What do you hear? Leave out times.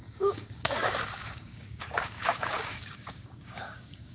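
Bare feet wading and splashing through shallow muddy water, several separate splashes and sloshes.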